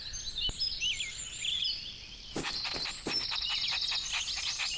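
Garden birdsong ambience: small birds chirping and twittering in quick rising and falling calls, with a few faint clicks in the second half.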